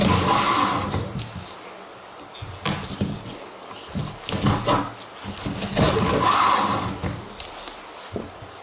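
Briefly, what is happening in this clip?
Leather belt being hand saddle-stitched with two needles and an awl.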